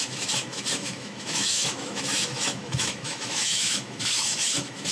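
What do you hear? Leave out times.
Paper towel rubbing and rustling as it wipes a clamped kitchen knife and the metal clamp of a guided knife sharpener, among many small clicks of hands handling the metal parts.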